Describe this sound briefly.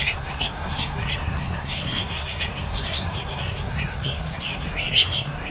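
Light-vented bulbuls chirping: a dense, continuous run of short, quick calls that overlap. Over them a thin steady high whine, and a low hum that swells and fades now and then.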